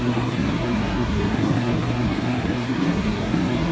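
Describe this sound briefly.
Steady low hum and hiss of background noise, unchanging, with no distinct events.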